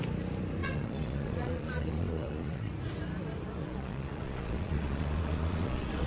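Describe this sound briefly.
Road traffic running steadily, a low engine drone from passing vehicles.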